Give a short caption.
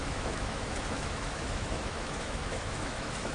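Heavy rain falling steadily in a storm.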